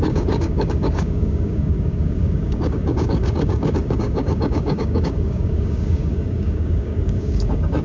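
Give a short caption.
A coin scraping the scratch-off coating from a lottery ticket: rapid, continuous rubbing strokes, over a steady low rumble.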